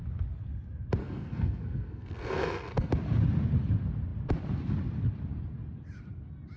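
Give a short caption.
Aerial fireworks shells bursting overhead.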